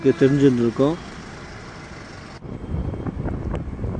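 Low rumble of wind and road noise from a moving vehicle, starting suddenly about two and a half seconds in after a faint steady hiss. A voice repeats "super" in the first second.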